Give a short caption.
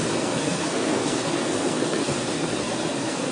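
Hot air balloon's propane burner firing in one long, loud blast heating the air in the envelope.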